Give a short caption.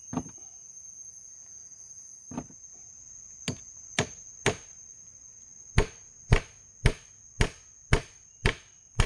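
A hammer driving small nails.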